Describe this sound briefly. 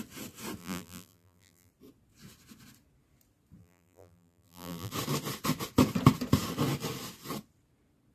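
Hand work on model scenery material.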